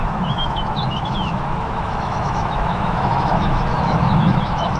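Steady, distant rumble of a Ryanair Boeing 737 MAX 8's CFM LEAP-1B jet engines as it sits on the runway at the start of its takeoff. Small birds chirp over it, most clearly in the first second and a half.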